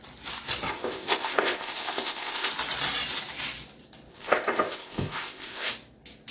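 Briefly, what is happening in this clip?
Aluminium foil crinkling and rustling as a knife and cake lifter scrape along the foil lining of a cake pan.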